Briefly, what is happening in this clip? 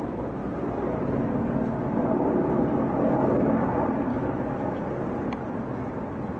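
Military helicopter flying low.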